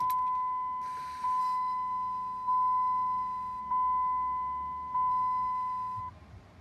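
Ram 3500 dashboard warning chime at key-on, with the engine not yet cranked: a steady single-pitched ding repeating about six times, roughly one and a quarter seconds apart, stopping near the end. A few sharp clicks come just before the chimes start.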